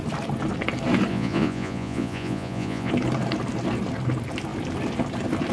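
A spoon scooping hot, still-boiling creamy chicken and vegetable stew from a frying pan and pouring it into a bowl: faint wet slops and pours with a few light ticks.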